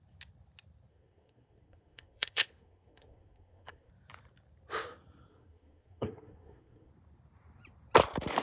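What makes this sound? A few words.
pistol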